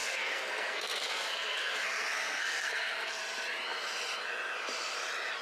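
Vacuum cleaner running with its suction drawn through a crevice nozzle on a metal wand, the rushing air changing pitch as the nozzle moves along the window sill and track. A single sharp click sounds about half a second in.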